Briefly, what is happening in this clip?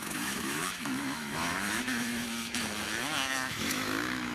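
Enduro dirt-bike engines revving up and down as several bikes pass in turn, the pitch rising and falling with throttle and gear changes.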